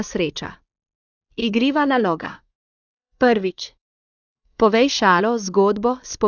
Speech > Solo speech
2. VESELJE - Igriva naloga
women, speech, questions, emotions, cards, happiness. The sounds were created using the WooTechy VoxDo app, where we converted the text with questions into an audio recording.
happiness, questions, cards, women, emotions, speech